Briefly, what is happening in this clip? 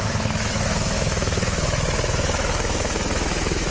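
Air ambulance helicopter's turbine engines and rotor running steadily on the pad.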